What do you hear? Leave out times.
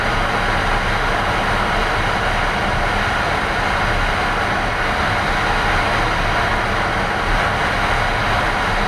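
Snowmobile engine and track running steadily at trail cruising speed, heard from the rider's seat.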